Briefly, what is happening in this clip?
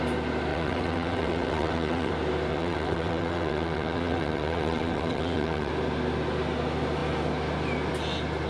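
Steady diesel hum of a standing air-conditioned passenger train idling, with a constant low drone.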